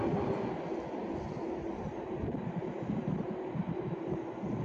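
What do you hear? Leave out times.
The twin GE90-115B jet engines of a Boeing 777-300ER running at taxi power.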